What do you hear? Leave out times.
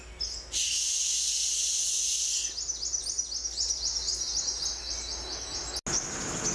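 Small songbirds, sunbirds among them, calling in a run of quick high chirps.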